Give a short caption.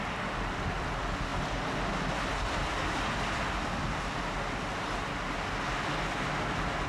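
Steady rushing outdoor background noise, with wind buffeting the microphone in an uneven low rumble.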